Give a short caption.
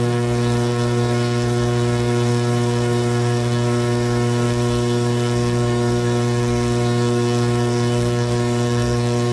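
Steady electrical mains hum, a low buzz with many overtones, unchanging in pitch and level.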